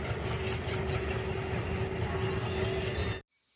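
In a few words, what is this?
train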